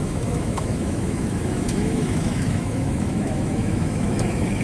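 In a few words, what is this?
kitchen ambience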